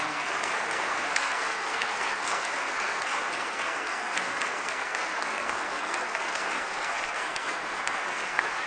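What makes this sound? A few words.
applause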